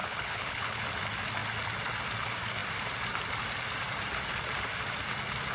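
Pond fountain spraying and splashing into the water: a steady, even rushing hiss, with a faint low hum beneath it.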